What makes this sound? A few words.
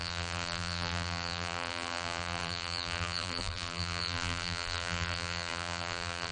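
bird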